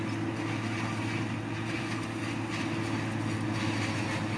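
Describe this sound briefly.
Tractor-mounted forage harvester running steadily while it cuts and chops standing Napier grass: a continuous engine drone with a rushing noise from the cutter and blower on top, growing slowly louder as the machine comes closer.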